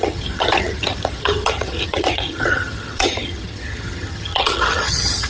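Irregular light metallic clicks, about a dozen, from a small screwdriver tightening the post screws of a Mark Bugs Charm rebuildable dripping atomizer to clamp the coil leads.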